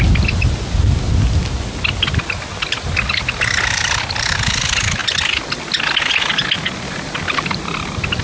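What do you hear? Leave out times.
A flock of Java sparrows feeding at a seed feeder: a busy run of short, sharp chips and clicks.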